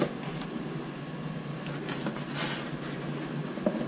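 Plastic food-storage tubs being handled and set down on a tile floor: a sharp plastic clack about a third of half a second in, a lighter tick just after, and a brief rustle near the middle, over low room noise.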